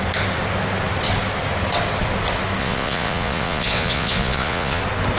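Irregular clicks and light taps of power-supply cables and plastic connectors being handled and fitted inside an open desktop PC's metal case, over a steady low hum.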